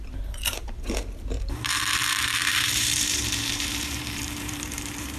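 Dried popcorn kernels pouring from a plastic bag into a measuring cup: a dense rattling that starts suddenly about two seconds in and slowly tapers off. A few sharp clicks come before it.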